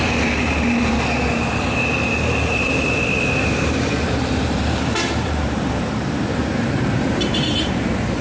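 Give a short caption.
Road traffic.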